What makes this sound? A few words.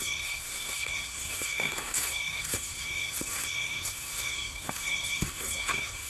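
footsteps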